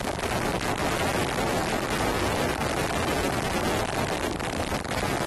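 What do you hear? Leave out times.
Honda Deauville NT650V motorcycle riding at steady road speed: loud, steady wind rush on the microphone with the 650 cc V-twin engine running beneath it.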